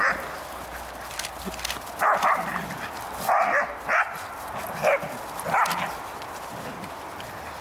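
Dogs barking in short, sharp bursts while they play rough: about nine barks in clusters of one or two, stopping about five and a half seconds in.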